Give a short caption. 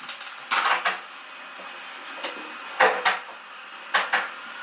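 Flat stone pieces clinking and knocking against one another as they are picked from a pile and set for wall cladding.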